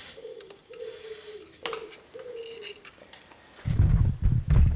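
Steel gear cable scraping and clinking against the frame and cable guide as it is fed under a road bike's bottom bracket, with several short squeaks. About four seconds in, a loud low rumble takes over.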